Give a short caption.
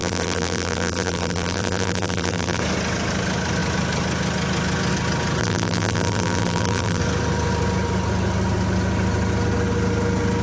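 Kubota M108S tractor's diesel engine idling steadily.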